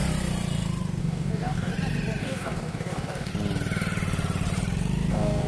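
A small engine running close by with a steady low pulse, growing louder near the end, with people talking in the background.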